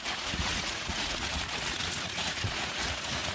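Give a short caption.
Crumpled packing paper crinkling and rustling as hands dig through a cardboard box full of it.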